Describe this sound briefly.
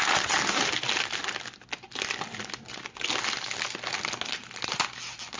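Wrapper of a 2019 Bowman Draft Super Jumbo trading-card pack being torn open and crinkled by hand.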